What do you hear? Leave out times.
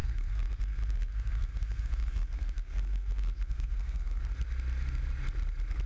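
PGO 500i off-road buggy's engine running steadily under way, heard on board as a continuous low drone.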